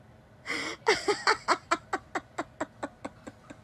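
A woman laughing: a breathy start, then a quick run of short falling laughs, about five a second, that fade away.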